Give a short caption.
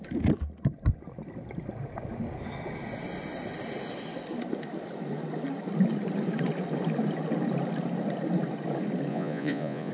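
Underwater ambience through a GoPro housing: a steady, muffled rush of water.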